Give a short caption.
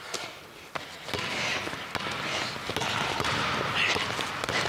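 Basketball dribbled on a hardwood gym floor.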